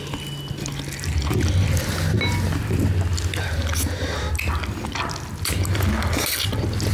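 Close-up wet eating sounds: fingers squishing rice into runny dal on a steel plate, with many short lip smacks and mouth clicks, over a low steady hum.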